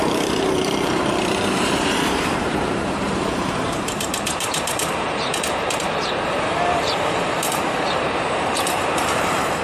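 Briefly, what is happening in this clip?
Jet engine noise from a Boeing 777-300 climbing away after take-off: a steady rumble.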